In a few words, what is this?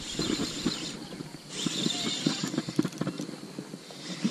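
fishing reel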